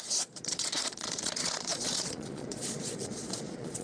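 Foil trading-card pack crinkling and tearing as it is ripped open, loudest for about the first two seconds, then softer rustling and sliding as the cards are handled.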